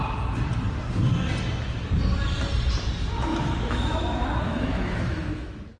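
Gym room noise with a couple of dull thuds, about a half and one and a half seconds in, and indistinct voices. The sound fades out at the end.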